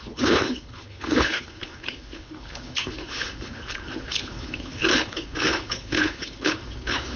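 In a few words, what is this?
eating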